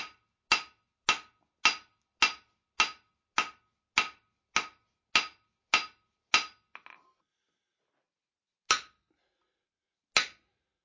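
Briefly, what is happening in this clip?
Blacksmith's hand hammer striking red-hot 5160 steel on the anvil, each blow a sharp ringing clang. The first few blows drive the steel onto the hardy to cut a piece off.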